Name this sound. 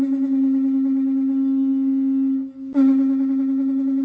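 conch shell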